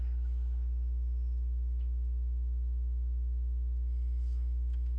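Steady electrical mains hum with a stack of evenly spaced overtones, unchanging throughout. There is a faint click about two seconds in and another click at the very end.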